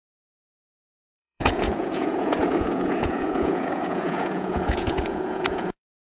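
Rolling rumble of a go-kart's small hard wheels on asphalt, with scattered clicks and knocks. It cuts in suddenly about one and a half seconds in and stops abruptly just before the end.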